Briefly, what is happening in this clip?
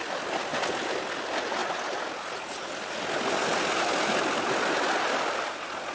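Surf washing ashore.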